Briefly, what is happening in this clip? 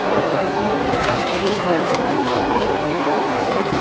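The Medicine Bow River rushing steadily.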